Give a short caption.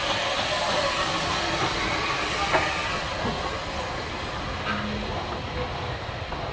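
A steam train passing: the wheels click over the rail joints over a steady hiss of steam.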